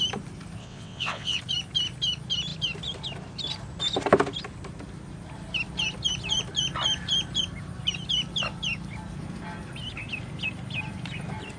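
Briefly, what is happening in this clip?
Newly hatched ducklings peeping in several runs of quick, high peeps, with the occasional lower cluck from the broody hen sitting on them.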